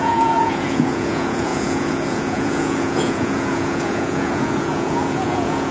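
A steady engine-like drone with a low hum, under a din of people's voices.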